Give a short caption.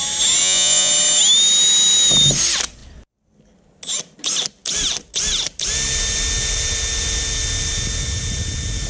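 Cordless drill working in the screw holes of a fin's foot pocket.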